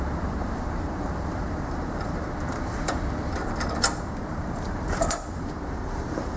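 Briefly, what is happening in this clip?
Kalamazoo 4-inch belt sander running with a steady motor hum.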